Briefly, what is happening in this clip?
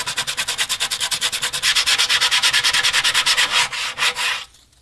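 60-grit sandpaper rubbed by hand across the plastic wall of a bucket in quick back-and-forth strokes, roughing the surface around a crack to prepare it for bonding.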